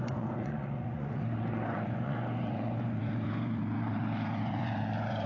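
Grumman TBM Avenger's Wright R-2600 twin-row radial engine and propeller droning steadily as the torpedo bomber flies past at low altitude. The pitch sags slightly in the second half.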